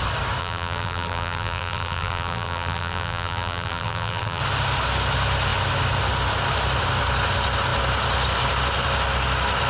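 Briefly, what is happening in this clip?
Farm tractor engines running as tractors drive past one after another.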